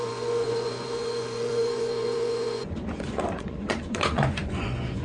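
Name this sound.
vacuum cleaner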